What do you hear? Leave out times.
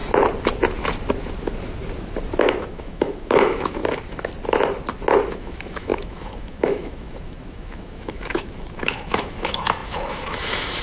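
Close-up chewing of a wet clay paste mixed with sandy clay: irregular crunches and small wet mouth clicks.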